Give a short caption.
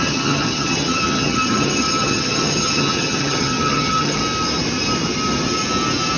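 Steady roar of heavy pipe-mill machinery on a factory floor.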